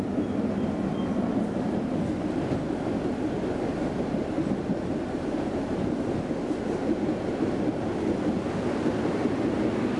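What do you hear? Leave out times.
Konstal 105N tram running along the track, heard from inside the passenger cabin: a steady rumble of wheels and running gear.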